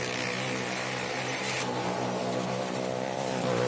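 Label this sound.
vehicle engine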